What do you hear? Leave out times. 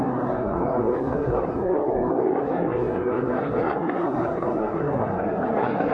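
F-22 Raptor's twin Pratt & Whitney F119 turbofans in afterburner, a loud continuous jet noise.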